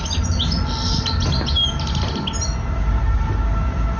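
Bird chirps and twitters, quick high notes in rapid series, stopping about two and a half seconds in, over a steady low rumble.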